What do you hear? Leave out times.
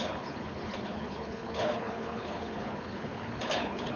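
An approaching CSX freight train's EMD SD40-3 diesel locomotive running, a steady low engine drone that grows a little louder later on. A few sharp knocks are heard at uneven intervals.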